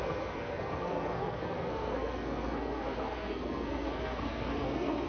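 Steady, unbroken low engine rumble with a noisy wash over it.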